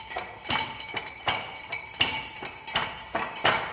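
A steel rod pounding oven-dried clay in a metal tray, crushing it toward powder: repeated sharp metallic clanks with a ringing tone. A heavy strike comes about every three-quarters of a second, with lighter knocks between.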